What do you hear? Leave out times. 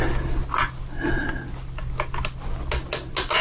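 Light, irregular clicking and ticking of a Singer 401A sewing machine's internal stitch mechanism being worked by hand, its cams, fingers and rods freshly oiled.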